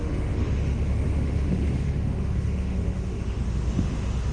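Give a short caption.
City street traffic noise, a dense steady hum of vehicles with a low rumble.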